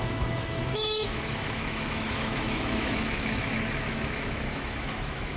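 City street traffic heard from a moving motorcycle: steady engine and road rumble, with one short vehicle horn toot about a second in.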